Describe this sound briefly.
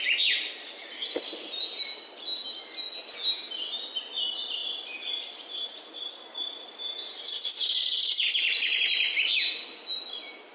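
Songbirds singing throughout in repeated bursts of chirps and trills, with a thin steady high trill between the bursts.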